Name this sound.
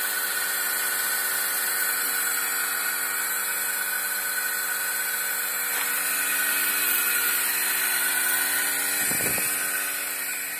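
vacuum pump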